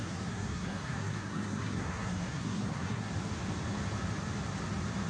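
Steady low rumble of a DART light rail train running at speed, heard from inside the passenger car: wheels on the rails and the running gear, with no separate clanks or other events.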